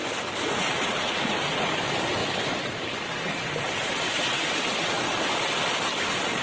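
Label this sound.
car interior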